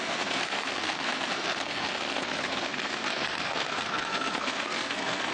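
Aerial fireworks crackling: a dense, continuous spray of many small pops and crackles from bursting stars, with no single big bang.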